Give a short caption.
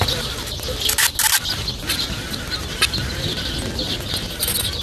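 A few short, sharp clicks and taps of soldering tools and a plastic flux-tub lid being handled on a concrete floor, over a steady low background rumble.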